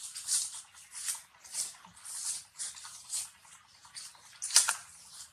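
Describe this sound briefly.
Newborn long-tailed macaque suckling at its mother's nipple.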